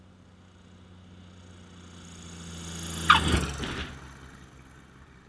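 Propeller airplane passing low overhead: engine and propeller noise swells over about three seconds, peaks with a quick drop in pitch as it goes past, then fades away.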